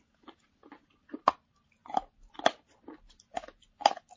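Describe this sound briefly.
Close-up crunching and chewing of pressed grey chalk, some chunks coated in a thick, creamy chalk paste.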